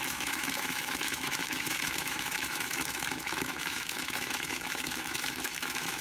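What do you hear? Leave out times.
Hot water from a steam boiler's drain pouring in a steady stream into a plastic bucket.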